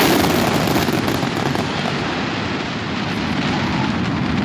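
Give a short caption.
Aerial fireworks going off.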